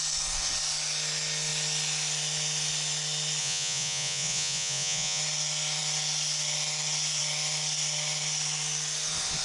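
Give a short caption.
Handheld rapid release therapy device vibrating very fast against the patient's back and neck: a steady electric buzz with a low hum under a bright high hiss. A couple of brief knocks.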